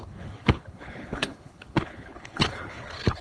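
Footsteps of boots on snow on a steep slope, a short crunch with each step, about six evenly spaced steps, a little over one a second.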